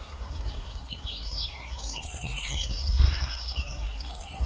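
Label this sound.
church bell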